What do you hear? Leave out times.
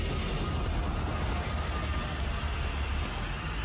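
Double-decker bus engines running close by amid street traffic.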